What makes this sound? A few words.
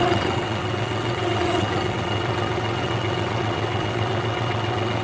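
tractor engine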